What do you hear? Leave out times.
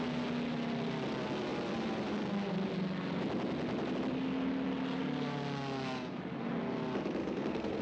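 Piston-engined propeller aircraft in an air battle, heard on an old 1940s film soundtrack. The engines' pitch falls again and again as planes dive and pass, over a steady rumble.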